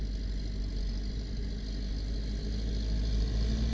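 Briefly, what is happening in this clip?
New Holland B95 backhoe loader's diesel engine running as the machine works, its pitch climbing, dipping and rising again several times as the engine revs up and down.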